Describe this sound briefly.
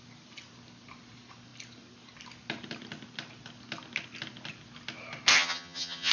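A person chewing food close to the microphone.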